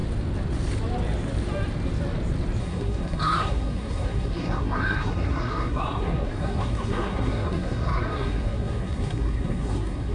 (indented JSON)
{
  "title": "臺灣大學, Da'an District, Taipei City - The university campus at night",
  "date": "2015-07-25 18:58:00",
  "description": "The university campus at night",
  "latitude": "25.02",
  "longitude": "121.54",
  "altitude": "11",
  "timezone": "Asia/Taipei"
}